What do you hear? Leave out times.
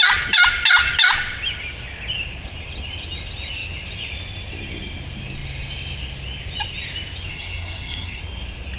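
A wild turkey calling loudly close by.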